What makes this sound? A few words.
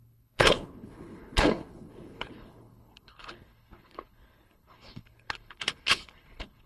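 rifle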